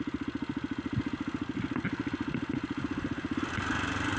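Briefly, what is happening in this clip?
Dirt-bike engine running as the bike rides a rough dirt trail, with frequent sharp knocks and rattles.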